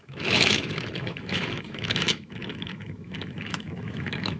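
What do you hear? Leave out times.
Wooden toy train cars rolling along a table, their wooden wheels rumbling steadily.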